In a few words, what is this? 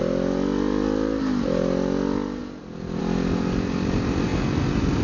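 motorcycle engine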